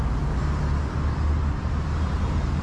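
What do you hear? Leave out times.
Street traffic: a steady low rumble of vehicle engines.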